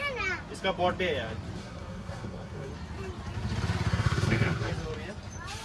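A motor vehicle's engine passes close by, swelling to its loudest about four to five seconds in and then fading. Voices are heard at the start.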